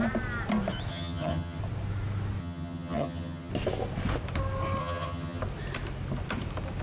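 Scattered clicks and knocks of a plastic jerry can and funnel being handled while petrol is poured into a lawn mower's fuel tank.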